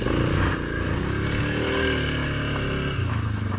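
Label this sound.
ATV engine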